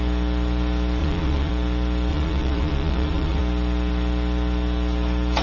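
Steady electrical mains hum with many evenly spaced overtones, running in the audio chain between the narration, with one faint click just before the end.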